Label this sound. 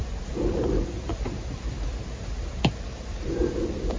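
stylus tapping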